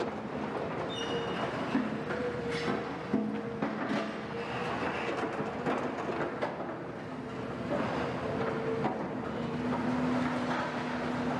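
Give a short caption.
Demolition excavators handling scrap steel: a continuous clatter and scraping of steel beams and roof sheeting as they are dragged, dropped and cut, with many sharp metal knocks. Under it runs the steady drone of the machines' diesel engines and hydraulics.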